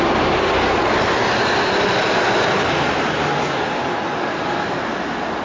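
A 1997 Isuzu KC-LV380N city bus with a Nishi Nippon Shatai 96MC body pulling away from the stop, its Isuzu diesel engine running and fading as it drives off.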